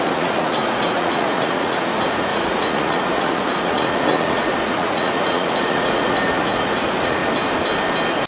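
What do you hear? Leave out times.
Steady roar of fast-flowing floodwater churning through flooded streets and brush.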